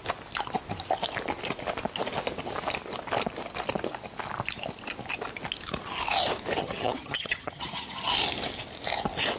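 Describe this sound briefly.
Biting into and chewing deep-fried cheese balls with a crisp breaded crust, close to the microphone.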